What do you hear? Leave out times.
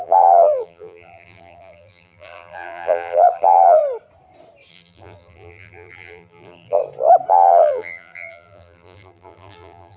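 Male spotted dove cooing its challenge call to rival males.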